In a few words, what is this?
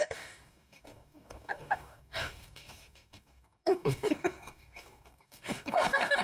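laughter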